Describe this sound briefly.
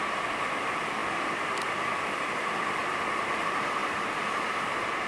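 Steady car noise heard from inside the moving car's cabin: engine and road noise.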